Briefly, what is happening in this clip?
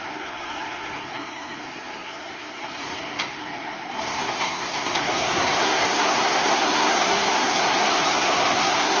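Kubota DC-35 rice combine harvester's diesel engine running.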